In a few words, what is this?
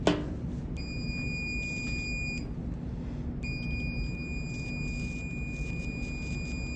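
electrocautery unit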